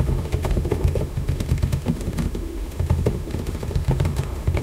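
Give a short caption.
Typing on a computer keyboard: a faint, quick, irregular run of key clicks as a line of code is entered.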